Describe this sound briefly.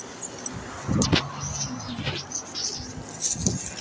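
Handling noise from a phone being carried while walking through dry undergrowth: irregular muffled thumps and rubbing, with twigs and dead leaves crackling underfoot.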